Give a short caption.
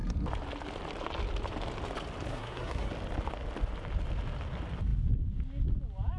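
Heavy wind buffeting and rolling rumble on a camera microphone carried on an electric fat-tyre off-road wheelchair moving over a gravel trail.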